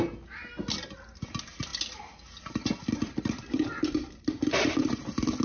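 Popcorn kernels popping in hot olive oil inside a covered stainless steel pan, with pops and clatter of kernels against the glass lid. The popping is sparse at first and becomes much faster after about three seconds, with the pan rattling as it is shaken on the stove grate.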